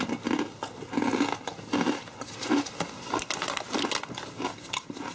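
Someone biting into and chewing a large potato-ring crisp (Hula Hoops Big Hoops), crunching with the mouth in a quick, uneven run of about two or three crunches a second.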